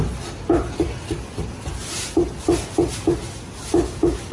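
Cleaver chopping braised pork on a white plastic cutting board: about ten sharp knocks in short runs of two to four, roughly three a second.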